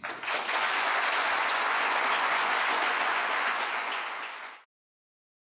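Audience applauding, a dense steady clapping that starts right away and cuts off suddenly near the end.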